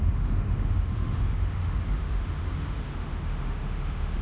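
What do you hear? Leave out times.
Road traffic and car noise heard from inside a car in slow stop-and-go traffic: a steady low rumble.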